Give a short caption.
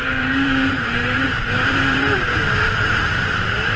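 Racing snowmobile's engine at hard throttle, its pitch rising and falling again and again as the rider works the throttle through the course, over a steady rush of track and wind noise heard from onboard.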